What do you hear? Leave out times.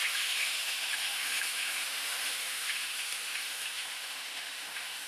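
Wet onion-and-spice masala paste sizzling hard in hot oil in a kadai, a dense crackling hiss that slowly eases off as the paste begins to fry.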